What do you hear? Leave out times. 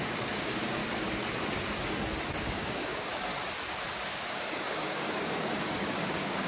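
Heavy tropical downpour: a steady, unbroken rush of pouring rain, with water gushing off the roof edge in streams and splashing below.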